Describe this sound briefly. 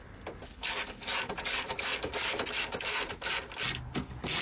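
A 3/8-inch-drive hand ratchet with an extension clicking through short back-and-forth strokes as it tightens fender bolts, in rapid runs of clicks with short pauses between.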